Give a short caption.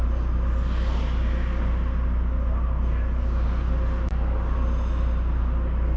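Ice-rink ambience: a loud, steady low hum with faint distant voices and skating sounds on the ice.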